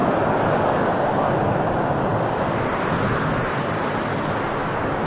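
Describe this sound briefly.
Small waves breaking and washing up on a sandy beach, a steady surf wash, with wind buffeting the microphone.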